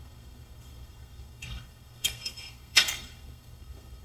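Two sharp clicks, the first about two seconds in and the second, louder one just under a second later, over a steady low hum.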